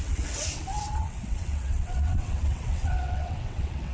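Wind buffeting the microphone outdoors as a low, uneven rumble, with three short, faint, steady tones about a second apart.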